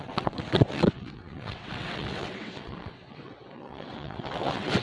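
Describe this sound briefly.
Wind buffeting the microphone in a steady rush.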